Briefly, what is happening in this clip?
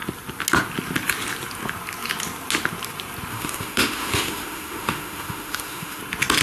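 Jack Russell terrier gnawing a hard chew stick: irregular sharp cracks and crunches, with quiet gaps between bites.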